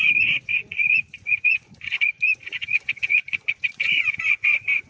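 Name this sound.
duck calls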